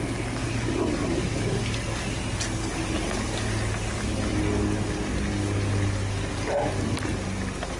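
High-pressure drain jetter running with a steady low drone while its jet hose is driven up a blocked kitchen drain line.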